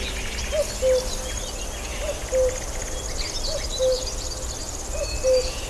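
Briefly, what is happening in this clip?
Spring dawn chorus of wild birds: assorted small birds chirping and singing.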